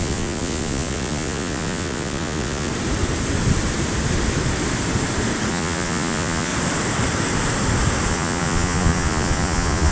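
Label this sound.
stream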